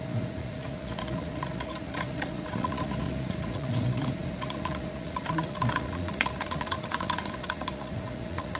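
Quick, irregular light clicking and tapping of a stirring stick against a small plastic cup as airbrush paint is mixed with thinner, starting about a second in, over a steady faint hum.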